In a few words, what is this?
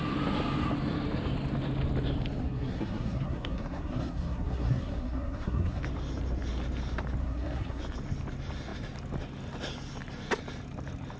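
engine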